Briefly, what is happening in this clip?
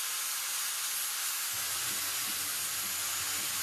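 Small hand grinder with an abrasive disc smoothing the cut edge of a sheet-steel panel, giving a steady, hissing grind.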